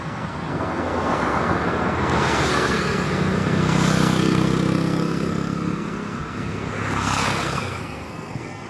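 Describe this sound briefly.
Road traffic passing.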